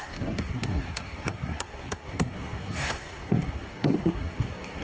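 Metal-on-metal clicks as a brass-caged roller bearing is worked down onto a gearbox shaft by hand: a quick run of sharp ticks, about three a second, then a couple of duller knocks about three and a half and four seconds in.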